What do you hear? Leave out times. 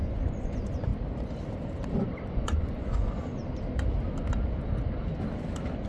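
Outdoor ambience: a steady low rumble, with a few sharp clicks.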